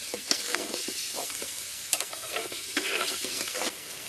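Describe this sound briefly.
Rice and onions frying in oil in a blackened pot, sizzling steadily, while a metal spatula stirs and scrapes against the pot.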